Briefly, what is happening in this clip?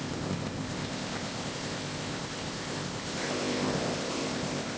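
Light aircraft's piston engine and propeller droning steadily in flight.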